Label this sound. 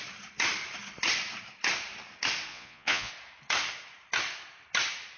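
hammer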